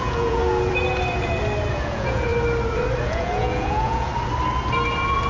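Siren wailing slowly: its pitch falls over about three seconds, then rises again, over a low traffic-like rumble.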